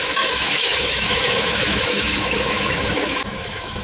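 A cup of water poured from a glass into an aluminium pressure cooker of hot chicken curry: a short knock about half a second in, then a steady splashing rush that fades out about three and a half seconds in.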